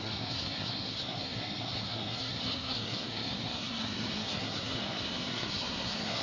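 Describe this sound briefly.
John Deere sugarcane harvester and a tractor hauling its cane wagon running as they cut and chop cane: a steady engine drone with a low hum.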